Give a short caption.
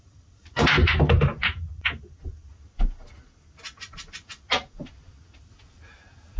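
Pool break in 9-ball.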